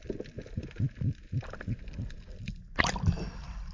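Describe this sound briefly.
Water heard underwater through a diving camera's housing: uneven sloshing and gurgling with scattered knocks and clicks.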